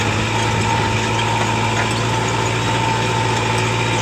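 Tractor diesel engine running steadily under way, a constant hum with a thin steady whine above it, heard from the driver's seat.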